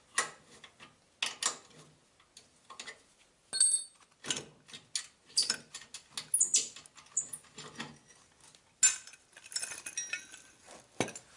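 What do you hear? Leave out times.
Steel spanner and bolts clinking and knocking in irregular bursts as a stubborn caster-wheel mount is unbolted by hand.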